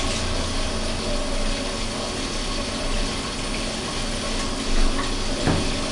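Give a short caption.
Water running steadily from a hose in a small tiled bathroom while hands scrub a soaked cat's fur.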